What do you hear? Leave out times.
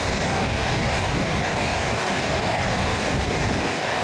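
Floodwater pouring through the open spillway gates of Pensacola Dam and churning in the river below: a steady rush of water.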